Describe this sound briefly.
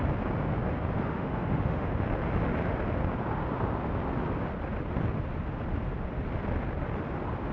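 Steady rush of wind over the camera microphone and road noise from a Honda CB500F motorcycle cruising at a constant speed, with the engine buried in the noise.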